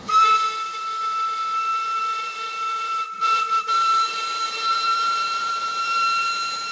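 Steam whistle of Darjeeling Himalayan Railway steam locomotive No. 780 blown in one long, steady, high-pitched blast of about seven seconds, broken twice for an instant a little before the middle and cut off sharply at the end.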